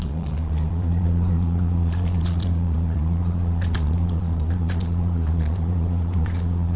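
Fingernails picking at the thin plastic shrink wrap on a sealed trading-card deck box, giving scattered faint crinkles and scratches over a steady low hum.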